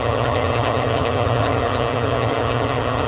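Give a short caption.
Small electric motor running steadily with an even hum and whir, driving the magnetic drive under a model canal that pulls magnet-fitted model boats along.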